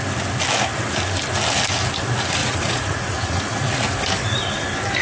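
Butter-and-sugar syrup boiling hard in a stainless steel saucepan: a faint steady bubbling hiss with a few small pops.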